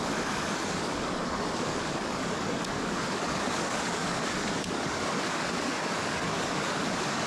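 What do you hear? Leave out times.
Creek water running steadily, a continuous rushing noise.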